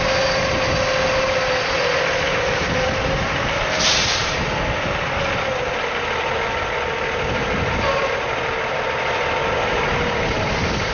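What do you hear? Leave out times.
Cummins ISX 14.9-litre straight-six diesel of a 2005 International 9400i semi tractor running as the truck moves slowly, with a steady whine over the engine note. Short sharp hisses of air from the air brakes break in a few times.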